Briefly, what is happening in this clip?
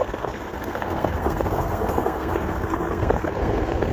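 Steady rushing, crackling noise of a Onewheel electric board's tyre rolling over a gravel trail.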